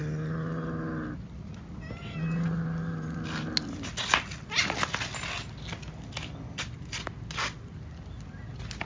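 Cats eating raw chicken: a cat gives two low, drawn-out growls of about a second each early on, with a faint kitten meow between them, then chewing and tearing at the meat and bones with a run of sharp clicks and crunches.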